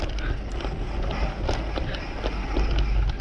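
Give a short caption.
Mountain bike riding down a dirt singletrack: tyres rolling over the dirt, steady wind on the microphone, and frequent rattles and knocks from the bike over bumps.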